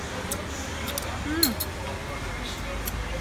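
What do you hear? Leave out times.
Close-up eating sounds: chewing with several short, sharp mouth clicks and smacks, over faint background voices and a steady low traffic rumble.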